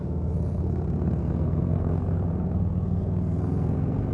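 Harley-Davidson touring motorcycles' V-twin engines running steadily at cruising speed, a low, even drone that grows slightly louder over the first second or so.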